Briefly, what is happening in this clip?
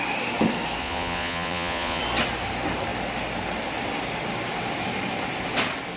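Cordless drill-driver driving screws into MDF cabinet panels: the motor whines up several times over a steady machine noise.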